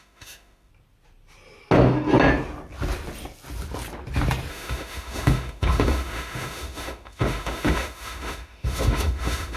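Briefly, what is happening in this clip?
Minced meat being kneaded by hand with spices in a bowl: irregular wet squishing and slapping, with the bowl knocking against the table in a few louder thumps.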